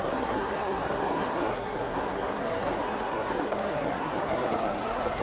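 Steady rushing of a fast river running high.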